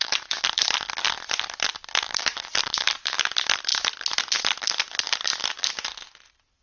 SPRAY NOISE
Sound of the shake of a spray can recorded with a Tascam DR 40
SPRAY, AEROSOL, CAN